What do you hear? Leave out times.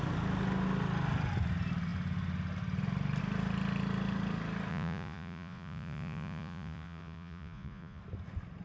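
Motor vehicle engines with a steady low hum throughout.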